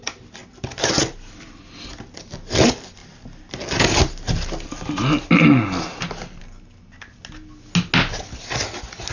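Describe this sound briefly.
Cardboard shipping box being torn open by hand: irregular rips of tape and cardboard.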